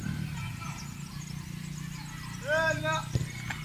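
A football kicked once, a single sharp thud about three and a half seconds in, just after a short shouted call, over a steady low rumble.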